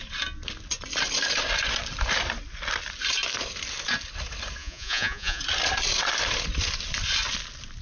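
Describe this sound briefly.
Metal shovels scraping and digging into dry, stony soil and tossing the dirt, in repeated irregular gritty strokes.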